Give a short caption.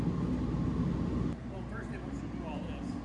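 Steady low machine hum.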